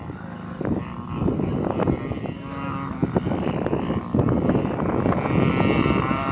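Radio-controlled model Spitfire flying a pass, its engine and propeller droning and growing louder as it approaches.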